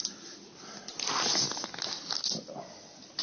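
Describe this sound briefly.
Crinkling and clicking of a catnip package being worked at to open it, in short scattered bursts.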